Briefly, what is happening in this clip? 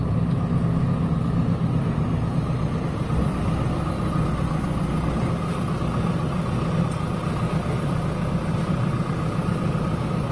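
JCB backhoe loader's diesel engine running steadily as the machine moves and works.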